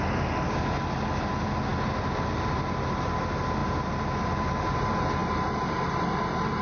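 Tractor-driven thresher running steadily under power from the tractor's drive shaft, a dense mechanical noise with a low engine hum and a constant whine.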